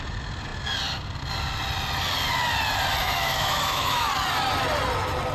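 Arrma Limitless RC speed-run car coasting in with no throttle: its Castle 1650 brushless motor and drivetrain whine, sliding down in pitch as the car slows and getting louder as it nears, over a steady hiss of tyres on asphalt.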